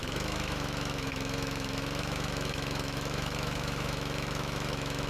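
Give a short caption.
Four-stroke lawnmower engine of the SV/RV150 type running.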